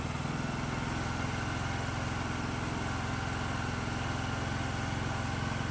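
Briggs & Stratton 19.5 hp single-cylinder engine of a John Deere LA115 lawn tractor running steadily at an even speed with the choke off, on a freshly fitted aftermarket carburetor.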